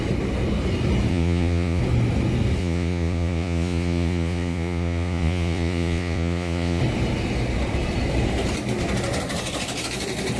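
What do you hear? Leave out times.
Container freight train wagons rolling past close by: a steady, loud rumble and clatter of wheels on the rails.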